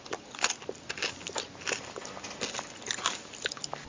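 Close-up mouth noises: an irregular run of wet clicks and crunches, like chewing right at the microphone.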